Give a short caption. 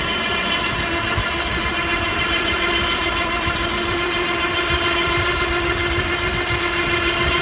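Electric winch on an Xtreme 300cc quad bike running under heavy load, a steady whine as it reels in its cable and drags a 125cc quad with a rider aboard.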